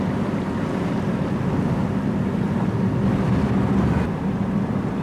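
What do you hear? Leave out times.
Steady low rumble of a container ship passing on the river, with wind buffeting the microphone.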